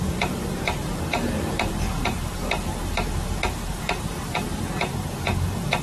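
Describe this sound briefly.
Solar-powered dancing cactus toy ticking steadily as it sways.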